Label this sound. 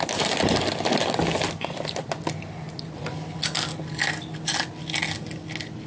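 chip bag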